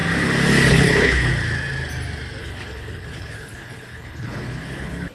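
A road vehicle's engine passing close by, loudest about half a second in and then fading away, with tyre and road hiss. The sound cuts off suddenly near the end.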